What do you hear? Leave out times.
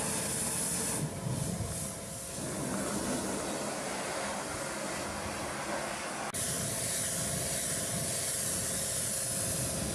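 Pressure washer jet spraying water onto a truck's painted body panels.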